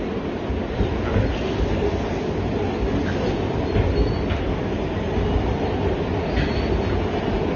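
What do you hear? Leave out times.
Subway train running, heard from inside the car: a steady loud rumble of wheels on rails.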